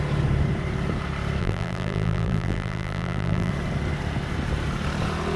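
Yamaha Mio Sporty scooter's small single-cylinder engine running steadily while the scooter is ridden along a road.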